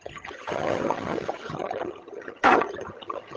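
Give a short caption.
Kayak paddle dipping and pulling through a fast river current, water splashing and gurgling around the blade and hull.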